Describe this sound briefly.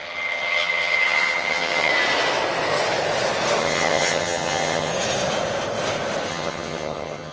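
A Jetstar jet airliner's engines grow louder as it comes along the runway.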